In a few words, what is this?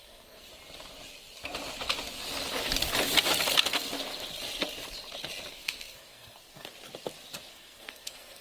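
mountain bike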